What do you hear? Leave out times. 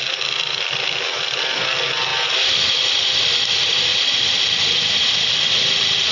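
Belt-driven wood lathe running while a hand-held turning tool cuts shavings from the spinning wooden blank. The cutting noise is continuous and shifts in tone several times as the cut changes.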